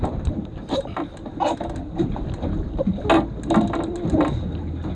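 Boat in open-ocean swell: water slapping against the hull, with irregular knocks and clicks.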